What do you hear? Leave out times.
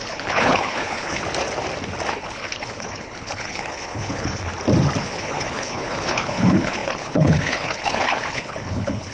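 Hand-paddling a small wooden outrigger boat (bangka): paddle strokes moving water against a steady background of wind and sea, with a few sharper strokes standing out.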